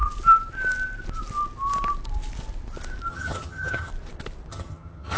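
A person whistling a short tune of held notes with small slides between them, over footsteps on concrete. A brief rustling noise comes near the end.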